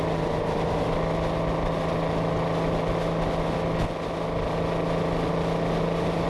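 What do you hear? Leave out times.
Detroit Diesel 12V-71 two-stroke V12 diesel in a Kenworth W900A running steadily at cruising speed, its exhaust note coming through the open twin stacks. The pitch holds steady.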